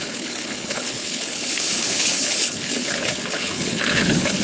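Mountain bike riding fast down a dirt singletrack: tyres rumbling on the dirt and the bike rattling over bumps, mixed with wind noise on the rider-mounted camera's microphone. It gets louder about two seconds in as the pace picks up, with a burst of rattling clicks.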